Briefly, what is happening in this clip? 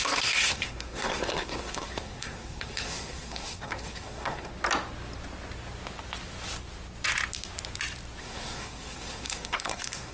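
Plastic Lego bricks clattering and clicking as hands rummage through a pile of pieces, in long bursts of dense rattling with quieter spells between.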